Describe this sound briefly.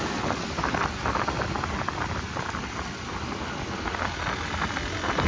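Wind buffeting the microphone of a moving motorcycle, with road noise underneath.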